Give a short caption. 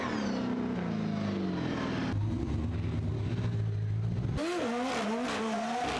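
Drift cars at a racetrack, their engines revving up and down hard with tyres squealing as they slide, picked up by a shotgun microphone at the trackside. Several clips are cut together.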